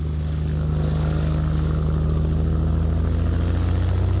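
Cessna 180's six-cylinder Continental O-470 engine and propeller at takeoff power during the takeoff roll: a steady, deep drone that grows slightly louder.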